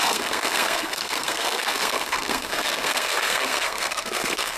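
Long inflated latex twisting balloons rubbing, squeaking and crackling against each other as they are handled, twisted and woven together: an irregular run of short, sharp squeaks and crinkles.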